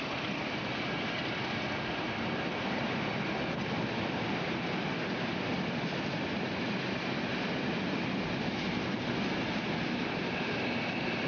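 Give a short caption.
A pair of diesel locomotives hauling a train of ballast hopper wagons past.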